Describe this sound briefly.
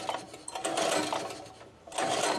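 A portable generator's engine being cranked with its pull-cord starter, about six pulls.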